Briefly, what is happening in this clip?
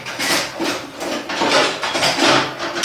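A kitchen utensil scraping and clinking against a bowl over and over in quick, uneven strokes, as in mixing.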